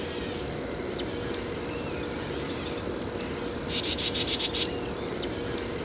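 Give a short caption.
Insects in a morning chorus.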